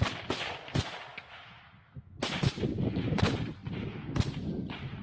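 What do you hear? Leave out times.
Rifle gunfire from suppressed rifles, about a dozen sharp shots in quick, uneven strings with short gaps, each crack trailing off in an echo.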